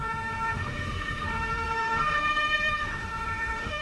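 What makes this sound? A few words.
police siren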